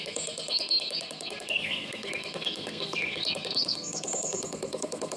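Birds chirping in short rising and falling calls over a fast, even clicking trill of about ten pulses a second.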